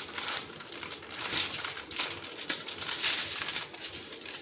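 Aluminium foil crinkling and rustling as it is folded and rolled tightly around a piece of roasted corn cob, with louder crinkles about one and a half and three seconds in.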